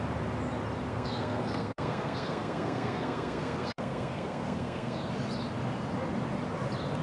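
Birds chirping in short repeated calls over a steady low background rumble; the sound cuts out for an instant twice, about one and a half and three and a half seconds in.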